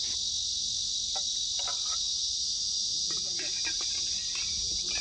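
A steady, high-pitched chorus of insects that does not let up. Faint distant voices come and go beneath it.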